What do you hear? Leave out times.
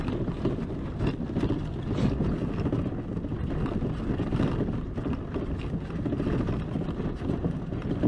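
Electric ATV riding over rough ground, with no engine note: a steady rumble from the tyres and chassis, full of small knocks and rattles, and wind on the microphone.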